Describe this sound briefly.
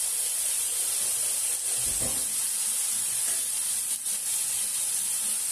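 Pot of blue marlin pieces cooking in their own juices on a gas stove, giving a steady high hiss of sizzling and steaming. A few faint knocks come now and then.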